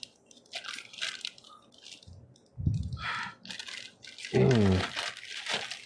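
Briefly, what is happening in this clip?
Plastic bags crinkling and rustling with small clicks as bagged cables and connectors are handled.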